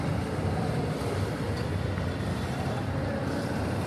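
Steady road traffic noise from passing cars and motorbikes, an even background rumble with no distinct events.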